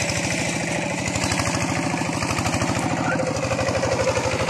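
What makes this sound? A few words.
tractor engine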